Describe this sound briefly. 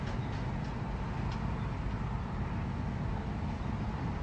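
Diesel engine of heavy earthmoving machinery running steadily, a loud low rumble.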